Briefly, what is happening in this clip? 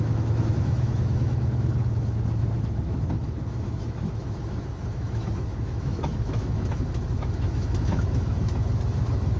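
A truck's engine running at low speed, with a steady low drone under continual rattling and clanking from the truck's body as it rolls over a rough gravel road.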